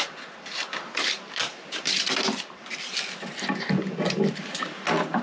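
Scissors snipping a paper template, with irregular crisp clicks and paper rustling.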